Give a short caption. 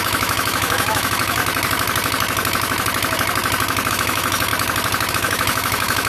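Small boat engine idling, a fast, even chugging that keeps up without change.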